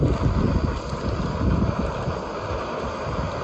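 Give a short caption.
Wind buffeting the microphone: an uneven low rumble in gusts over a steady hiss.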